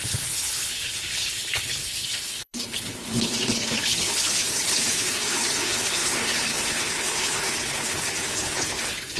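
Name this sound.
faucet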